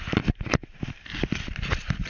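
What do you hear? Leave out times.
Leopard chewing and biting on a GoPro camera held in its mouth: irregular crunches, clicks and scrapes of teeth on the plastic housing, with low knocks as it is jostled.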